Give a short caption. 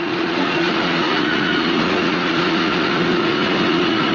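Rally car's engine running hard at steady high revs, heard from inside the cockpit, over a constant rush of tyre and gravel noise.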